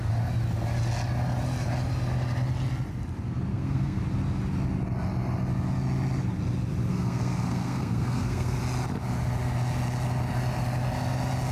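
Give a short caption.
Mega truck engine working through deep mud: it holds a steady drone for most of the time.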